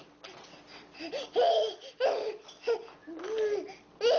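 Baby babbling and laughing in a string of short, high-pitched vocal bursts.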